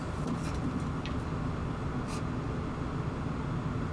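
A wooden chair set down upright on a concrete floor: one sharp knock about half a second in, with a couple of fainter knocks after it, over a steady low hum of room noise.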